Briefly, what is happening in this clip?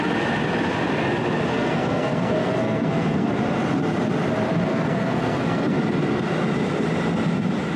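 JR 313 series electric multiple unit pulling out and gathering speed past the platform, with a steady rumble of wheels on rail.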